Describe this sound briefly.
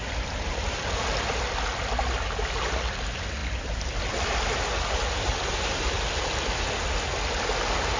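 Small sea waves breaking and washing up over wet sand at the water's edge: a steady rush of surf that swells and eases from wave to wave.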